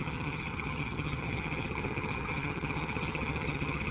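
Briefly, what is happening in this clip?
Single-cylinder diesel engine of a two-wheel power tiller running steadily under load as its cage wheels churn through a flooded rice paddy.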